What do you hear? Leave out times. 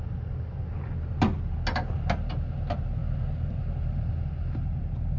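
Pickup truck engine idling steadily, with scattered knocks and clicks over it.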